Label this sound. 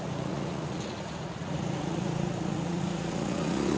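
diesel train engine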